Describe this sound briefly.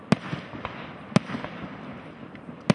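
Aerial fireworks display: shells bursting in a rapid, irregular stream of sharp bangs, often in quick clusters, over continuous crackling.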